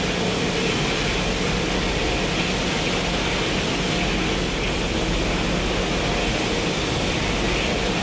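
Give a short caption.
Steady rushing noise of steelmaking plant at a furnace and molten-metal pour, with a faint hum underneath.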